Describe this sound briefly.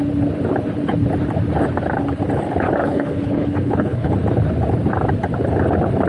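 Electric bike riding over a rutted dirt forest track: steady tyre and frame rumble with sharp jolts over bumps, and a pitched motor hum that comes and goes.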